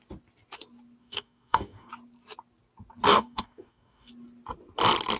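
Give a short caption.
Paper pieces rustling and scraping as they are picked up, slid and pressed onto a scrapbook page.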